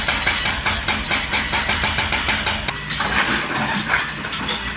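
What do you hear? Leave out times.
Hydraulic excavator demolishing a concrete building.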